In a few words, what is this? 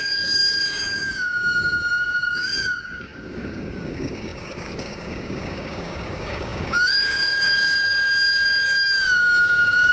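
locomotive horn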